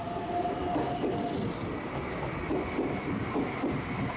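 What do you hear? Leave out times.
Meitetsu 1700 series electric train moving slowly, with a steady electric whine.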